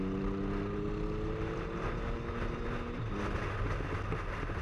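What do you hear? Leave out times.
Triumph Speed Triple motorcycle engine running on the move under heavy wind and road noise.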